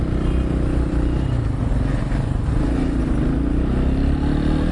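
Loncin Rover motorcycle engine running at low speed in traffic, recorded from the rider's seat. Its note dips a little about three seconds in and then rises again.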